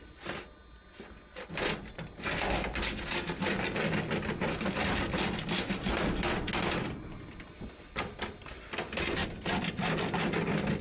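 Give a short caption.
Pizza cutter wheel rolled through a baked pizza's crisp crust against a metal pizza pan.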